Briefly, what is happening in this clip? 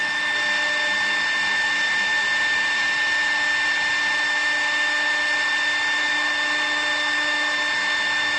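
Spindle motor of a mini cylinder CNC wood-engraving router running, a steady high whine over a hiss.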